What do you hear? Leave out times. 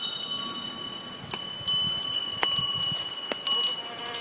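Goat collar bells clanking as the goats move, each stroke ringing on in steady tones, several times.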